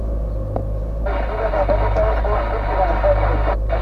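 Steady low rumble of a car's engine and cabin at slow speed, with a thin, muffled voice from a radio starting about a second in and cutting off sharply near the end.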